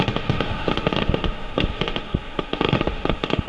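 Fireworks display: aerial shells bursting in a dense, irregular run of sharp bangs, several a second.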